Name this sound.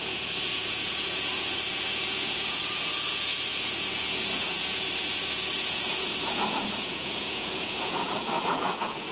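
track-laying machine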